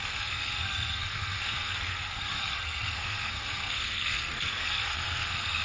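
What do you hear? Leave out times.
Wind rushing over a camera microphone during a parachute descent.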